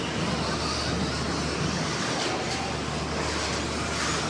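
Radio-controlled stock-class trucks racing on a dirt track, heard as a steady wash of small motors whining and tyres on dirt, with faint passes that swell and fade. A low steady hum runs underneath.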